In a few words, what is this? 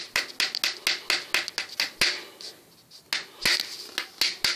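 tapping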